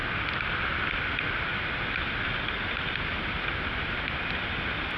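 Rain and airflow on a moped-mounted camera: a steady hiss broken by sharp, irregular ticks of raindrops striking the housing, about two a second.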